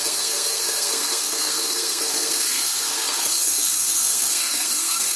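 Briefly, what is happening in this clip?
A large old bandsaw runs with a steady hum and a high hiss while its blade cuts a wooden plank being fed across the table.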